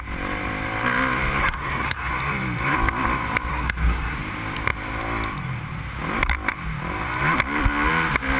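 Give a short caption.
Yamaha motocross bike engine revving up and falling off over and over as it is ridden hard round a dirt track, heard through a helmet-mounted GoPro. Frequent short knocks throughout.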